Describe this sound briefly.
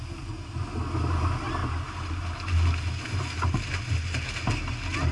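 Wind buffeting the microphone in gusts over water rushing and splashing along the hull of a sailing yacht in rough seas, with scattered sharp knocks.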